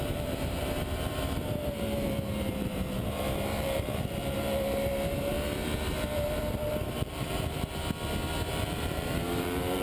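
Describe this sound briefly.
2009 Yamaha R1 sportbike's inline-four engine on track, its note climbing under hard acceleration through the gears and dropping off for the corners several times over, with heavy wind rush over the onboard microphone.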